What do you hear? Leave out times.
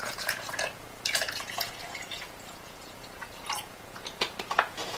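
Water poured from a plastic bottle into a stainless steel tumbler holding effervescent vitamin C powder.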